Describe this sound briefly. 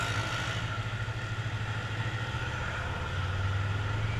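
Yamaha MT-03's 321 cc parallel-twin engine running steadily at low revs while riding, a low even hum.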